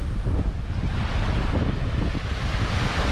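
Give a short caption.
Wind buffeting the microphone over small waves breaking and washing up the beach.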